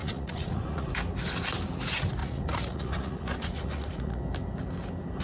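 Paper banknotes and a paper cash envelope rustling and sliding as the bills are handled and tucked in, with soft, irregular crinkles.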